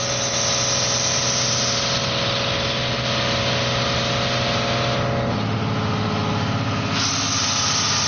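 Bangka (motorized outrigger boat) engine running steadily at cruising speed, loud and unbroken, with a rushing hiss of wind and wake that drops away briefly past the middle and then returns.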